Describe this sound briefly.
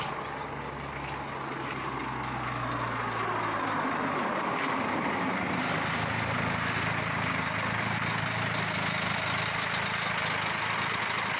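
Highway traffic passing.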